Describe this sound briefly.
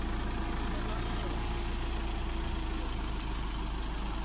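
Isuzu D-Max 3.0 Ddi four-cylinder turbodiesel pickup engine idling steadily.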